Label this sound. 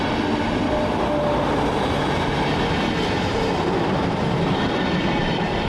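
steam locomotive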